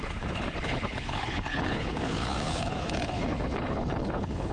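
Trials motorcycle engine running on a rocky climb, its revs rising and falling as the rider blips the throttle, with wind buffeting the microphone.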